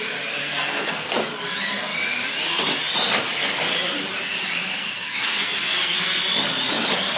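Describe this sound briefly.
Electric motors of R/C monster trucks whining, rising and falling with the throttle, with several sharp thumps as the trucks land off ramps and hit obstacles.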